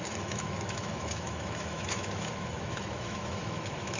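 Steady low rumble and hiss of pork cooking in an aluminium pot on a gas stove, with faint crackles and a few light ticks near the end.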